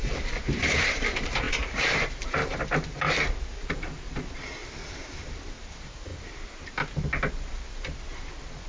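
A few scattered metal clicks and knocks as a workpiece is fitted into the chuck of an Atlas lathe, over a steady low hum.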